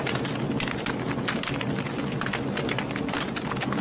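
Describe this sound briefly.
Wood log fire crackling: irregular sharp snaps and pops over a steady low rush.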